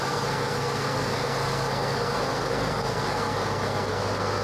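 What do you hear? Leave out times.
Zetor Proxima 85 Power tractor's four-cylinder diesel engine running steadily as the tractor drives past towing a trailer, its pitch shifting up and down in steps.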